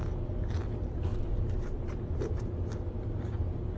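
Close-up mouth sounds of biting into and chewing a lettuce-wrapped bite of steamed squid: irregular crisp crunches and wet clicks, loudest about one and a half seconds in, over a steady low hum.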